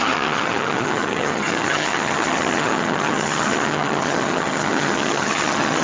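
Steady rink noise of an ice hockey game in an indoor arena: skates on the ice and spectators' voices blended into an even, loud hiss.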